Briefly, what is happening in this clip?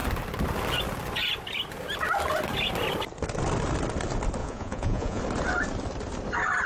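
Young budgerigars fluttering their wings and chirping as they are let out into an aviary.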